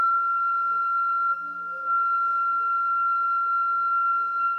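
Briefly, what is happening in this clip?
A pure sine test tone, rising slowly in pitch, played through two thin flat-panel plates driven by audio exciters, one square and one asymmetrical. Its loudness swells and dips as the sweep passes the plates' resonance peaks.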